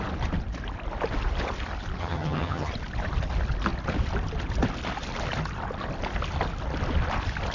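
Kayak paddle strokes: water splashing and dripping off the blades in scattered little splashes, with wind rumbling on the microphone.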